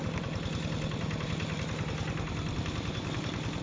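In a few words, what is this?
locomotive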